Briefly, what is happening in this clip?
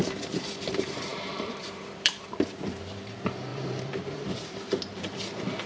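Small clicks and taps of screws being backed out of a Milwaukee M18 mid impact wrench's housing and its parts being handled.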